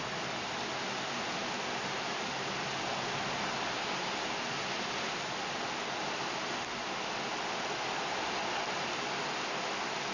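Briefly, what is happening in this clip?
Heavy rain pouring down steadily, a dense, even hiss of a downpour.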